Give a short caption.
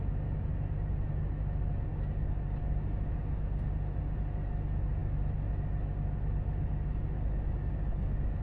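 Cab interior of a Volvo FH 460 truck cruising steadily at about 80 km/h. The 13-litre straight-six diesel gives a low, even drone, mixed with tyre and road noise and a faint steady whine above it.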